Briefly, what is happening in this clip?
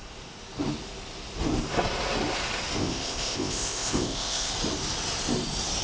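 Virginia & Truckee No. 29, an oil-fired steam locomotive, running under way, heard from inside the cab. A steady hiss of steam sits over a rhythmic exhaust beat and the rumble of the running gear, and the sound dips out briefly several times.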